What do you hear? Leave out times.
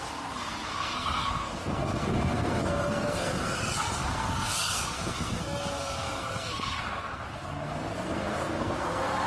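Pickup truck doing donuts: the engine revs up and down under load while the rear tires squeal and skid on the asphalt.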